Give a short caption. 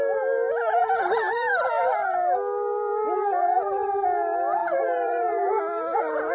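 Two wolves howling together, their long calls overlapping and gliding up and down in pitch.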